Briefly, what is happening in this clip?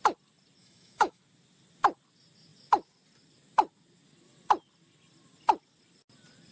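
Watercock calling.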